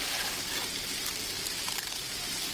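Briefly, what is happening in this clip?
Chicken and vegetables sizzling in oil in a steel plow-disc pan (discada) over a propane burner, with a metal spatula stirring and scraping against the steel.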